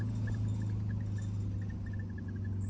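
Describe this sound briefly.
Detroit Diesel 8V92TA two-stroke V8 diesel of a Wanderlodge motorhome running as the coach drives along, heard from the driver's cab: a steady low drone with road noise.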